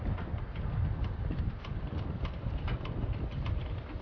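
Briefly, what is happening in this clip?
Mesh roll tarp being rolled back over a truck's load of junk, a steady mechanical rumble with many small clicks and rattles as it winds up.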